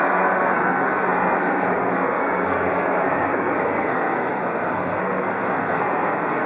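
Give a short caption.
Trensurb Hitachi-built electric multiple unit pulling away and receding down the line: a steady rushing noise that slowly fades.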